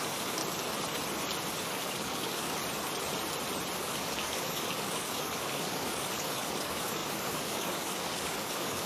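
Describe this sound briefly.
Steady rain falling, an even hiss of many drops with no breaks or thunder.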